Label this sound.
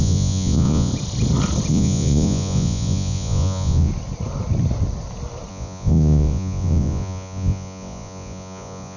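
wind noise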